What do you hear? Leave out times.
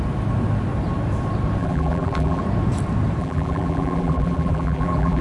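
Boeing 777's twin turbofan engines climbing out after takeoff.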